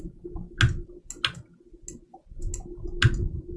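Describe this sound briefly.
Computer mouse clicking: a dozen or so sharp single clicks at irregular intervals.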